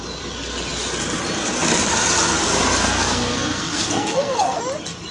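A road vehicle passing close by, a rushing noise with a low rumble that swells to a peak in the middle and fades away. A sharp click comes at the very start, and a brief high wavering whine near the end.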